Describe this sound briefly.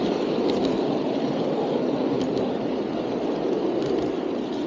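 Outdoor model train running along its track, heard from one of its own cars.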